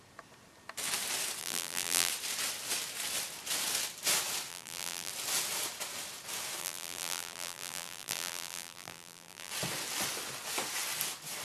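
Plastic packaging crinkling and crumpling: a dense rustle full of sharp crackles that starts abruptly about a second in and runs until near the end, thinning out over the last couple of seconds.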